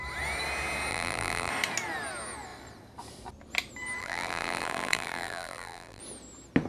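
Cordless heat gun's fan running twice, each time for about two and a half seconds, while it shrinks heat-shrink butt-splice connectors. Each run starts with a click and a rising whine, holds steady, and ends with the whine falling away.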